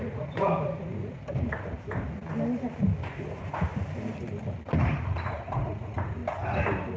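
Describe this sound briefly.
Table tennis ball clicking off bats and table during a rally.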